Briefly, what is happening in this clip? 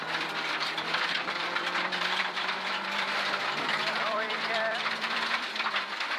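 Rally car engine running hard on a gravel stage, heard from inside the cabin, its pitch stepping up and down with gear changes. A constant hiss of tyres on gravel runs underneath, with many sharp clicks of stones hitting the underbody.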